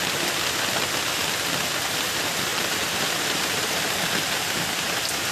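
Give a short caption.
Heavy rain falling steadily, an even hiss with a few sharper drop taps scattered through it.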